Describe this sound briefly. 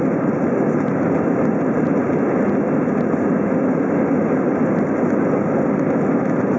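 Airbus A321 jet engines running, heard inside the cabin over the wing as a steady, even drone while the airliner moves on the ground before lift-off.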